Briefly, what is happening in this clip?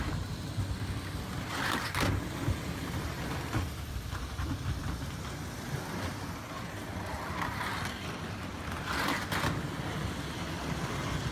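Carrera slot cars running on plastic slot-car track, a steady buzzing rattle.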